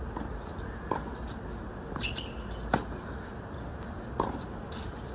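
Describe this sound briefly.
Tennis rally.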